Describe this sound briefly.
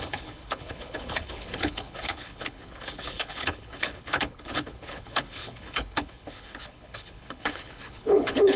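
Hard plastic lower steering-column cover of a 1996 Chevrolet Suburban being worked loose by hand: irregular clicks, knocks and plastic rubbing on plastic as its hooks and lip come free, with a few louder snaps along the way.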